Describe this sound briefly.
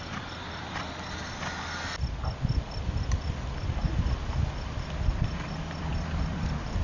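Crickets chirping steadily.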